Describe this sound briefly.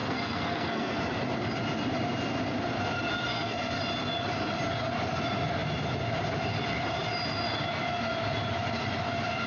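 Double-stack container train rolling past close by, its wheels and well cars running with a steady rumble. Over the rumble is a sustained, slightly wavering high ringing tone.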